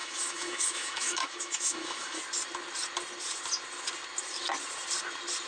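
Plastic syringe drawing up and pushing out water in a stainless steel bowl: faint scratchy rubbing of the plunger and trickles of water, with two sharp clicks of the syringe against the steel bowl, about one and a half seconds in and near the end.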